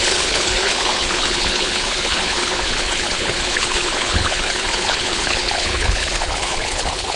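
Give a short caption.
Steady rush of running water, as from a small stream or garden water feature.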